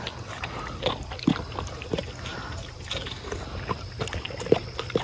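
Great Dane puppy biting and chewing a chunk of juicy watermelon held out in a hand: an irregular run of wet crunches and smacks.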